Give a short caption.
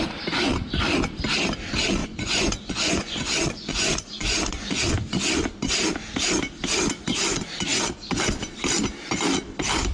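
Farrier's rasp filing a horse's overgrown hoof wall in quick, regular back-and-forth strokes, trimming down a hoof grown large with chronic laminitis.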